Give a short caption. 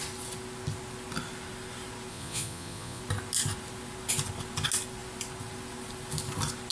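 Irregular light clicks and taps of small screws and the plastic case of a portable radio-cassette speaker being handled and screwed back together.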